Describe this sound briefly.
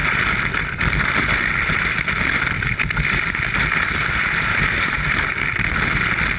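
Steady rushing hiss of skis running down through fresh snow, picked up by a camera mounted on the ski itself, under an uneven low rumble of wind on the microphone.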